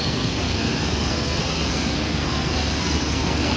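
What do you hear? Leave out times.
Busy road traffic running steadily, with vehicle horns tooting now and then and voices in the background.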